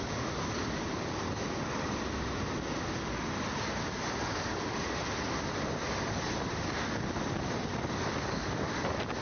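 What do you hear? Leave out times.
Passenger train running steadily at speed, heard from an open coach window: a loud, even rumble of wheels on the rails mixed with wind rushing over the microphone.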